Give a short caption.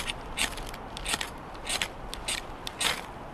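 A ferrocerium fire steel being scraped with its striker.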